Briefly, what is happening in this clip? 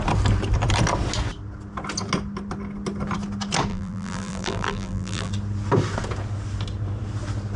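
Hand tools clicking and clinking on metal as the battery cable terminals are loosened and disconnected: a string of irregular sharp clicks and knocks over a low steady hum.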